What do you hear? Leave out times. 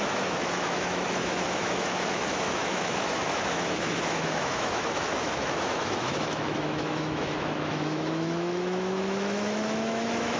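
Motorcycle engine running under heavy wind rush on the microphone. Its pitch climbs as the bike accelerates and drops back a few times at gear changes.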